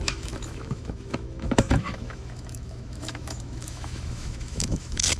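Keys jangling and the lock and latch of a GIVI plastic motorcycle top case clicking and knocking as it is unlocked and its lid opened: a string of sharp clicks, the loudest about one and a half seconds in.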